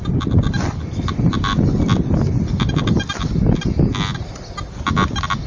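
Wind buffeting the microphone, kind of noisy, with several short warbling tones from a metal detector and scattered knocks.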